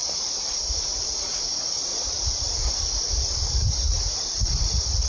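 Forest insects giving a steady, unbroken high-pitched buzz. Low rumbling bumps on the microphone come in during the second half and grow louder toward the end.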